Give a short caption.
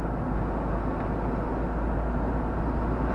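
Car driving, heard from inside the cabin: a steady low engine hum and road noise.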